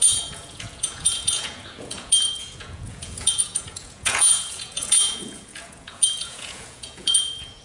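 Metal clinking and jingling from a horse's chain cross-ties and tack fittings as the horse is tacked up: short, irregular, ringing clinks about one or two a second.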